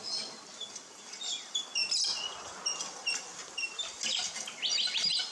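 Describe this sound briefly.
Bees buzzing faintly.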